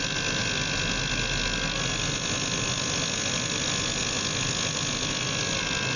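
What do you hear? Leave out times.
Small ultrasonic cleaner and a small gear pump circulating its water, running together as a steady electric buzz with a high hiss.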